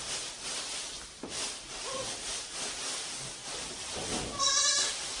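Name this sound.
goat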